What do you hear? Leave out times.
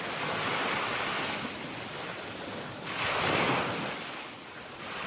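Small ocean waves breaking and washing up a pebble beach.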